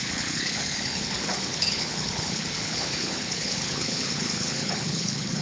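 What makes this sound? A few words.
motorcycle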